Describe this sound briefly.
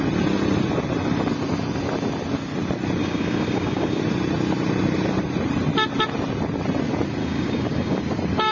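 Motorcycle engine pulling up through the gears.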